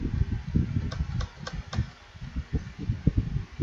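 Computer keyboard being typed on: a quick run of dull key knocks, with four sharper clicks about a second in.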